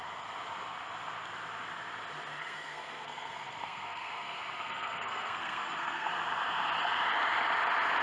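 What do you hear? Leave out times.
A vehicle passing by.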